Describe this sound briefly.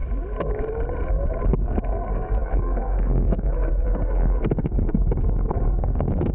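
Wind buffeting the microphone of a camera riding on a moving bicycle, over the rumble of the tyres on pavement, with frequent sharp knocks from bumps and cracks.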